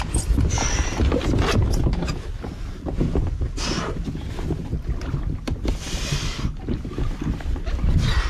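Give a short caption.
Wind buffeting the microphone, with choppy sea water slapping and splashing against the side of a plastic kayak hull in several short hissy surges.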